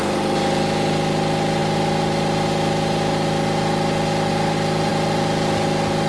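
1964 Porsche 356C's air-cooled flat-four engine held at about 3,000 rpm, a steady, even note. It is being held there so the ignition timing can be read at full distributor advance.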